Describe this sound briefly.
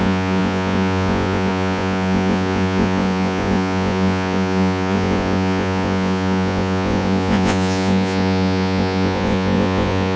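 Steady electrical hum of running aquarium equipment, a low even drone over a soft hiss.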